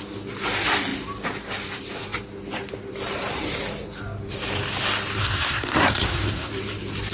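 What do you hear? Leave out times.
Push broom sweeping soil and dead leaves across concrete in short strokes.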